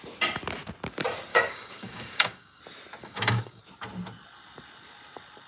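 Clattering handling noise: a flurry of rattles and clicks, then a few sharp knocks near the middle, the heaviest with a low thump, after which only faint ticks remain.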